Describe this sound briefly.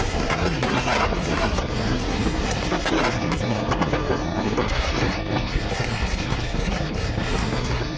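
Loud, steady wind rushing over the microphone of a Peda Air 50 R scooter ridden at full throttle at its top speed, burying the engine's own sound.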